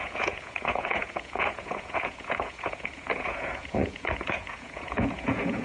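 Scissors cutting through a cardboard-backed paper mock-up, with irregular snips, crunches and crackles as the cardboard and paper are handled and forced through the blades.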